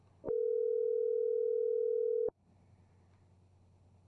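Telephone ringback tone of an outgoing call ringing at the far end: one steady two-second ring tone that starts about half a second in and cuts off sharply, heard through the phone line.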